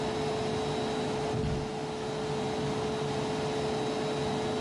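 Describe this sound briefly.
Vacuum cleaner running steadily with a motor whine.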